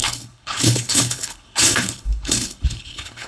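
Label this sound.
pebbles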